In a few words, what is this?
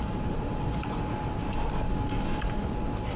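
keyboard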